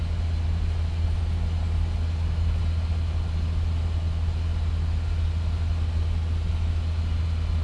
Soundscapes > Urban
Driving In A Vintage Taxi - Cuba on the way to Vinales
Taxi, Cuba, Vinales, A, way, Driving, Vintage, In